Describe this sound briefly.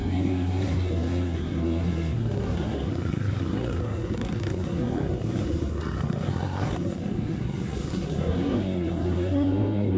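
Motorcycle engine running, its pitch rising and falling as the throttle is opened and closed, over a constant clattering rattle.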